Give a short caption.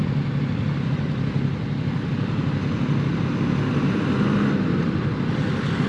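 2022 Yamaha MT-07's parallel-twin engine running through a full Akrapovic exhaust while riding, held at a fairly steady pace without big revs, with wind noise on the helmet-cam microphone.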